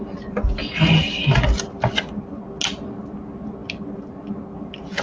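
Paper and cardstock handling: about a second of rustling and sliding, then a handful of light, sharp clicks and taps as pieces are picked up and set down on the cutting mat.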